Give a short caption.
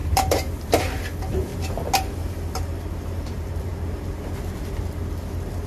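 A metal spoon scraping and clinking against an aluminium pan as food is stirred on a gas stove.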